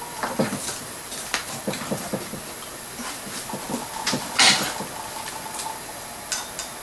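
Camshaft in a Saturn S-Series twin-cam cylinder head being turned with an open-end wrench on its flat: faint clicks of metal parts, then one sharp knock about four and a half seconds in, and a few small clicks near the end.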